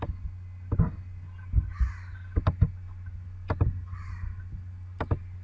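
Computer mouse clicking, single clicks and quick double clicks, over a steady low hum; two short noisy sounds come about two seconds and four seconds in.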